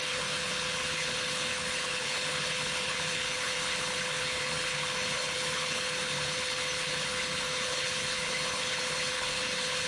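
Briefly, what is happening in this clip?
Shop vac running steadily with a high whine and rushing air, drawing air down through a coffee-cooling tray.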